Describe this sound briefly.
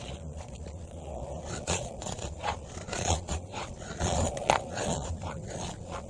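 A knife blade carving thin shavings off a dry stick.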